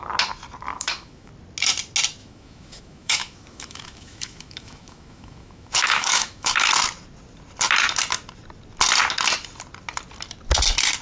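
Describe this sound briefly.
Glass marbles shot from a B-Daman toy launcher, rolling along a wooden board and clacking into LEGO brick targets and metal guide rails, in repeated bursts of clatter with short pauses between shots.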